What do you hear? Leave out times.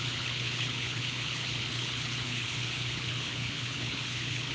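Tractor engine running at a steady speed to drive a tank sprayer, a constant low hum with a steady hiss over it.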